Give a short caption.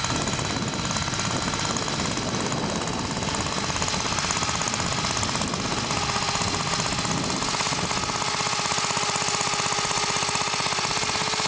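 The JAP engine of a 1947 Clifford Mk1 two-wheeled walking tractor running steadily under load while it pulls a plough through the soil.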